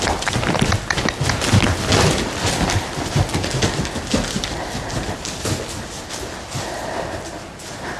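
Hoofbeats of a saddled horse cantering on a straw-bedded arena floor, a quick uneven run of thuds and clicks that thins out and gets quieter as the horse slows.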